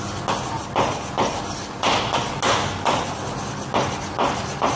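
Chalk writing on a chalkboard: a string of short, sharp taps and scratches, about two a second, as the chalk strikes and drags across the board.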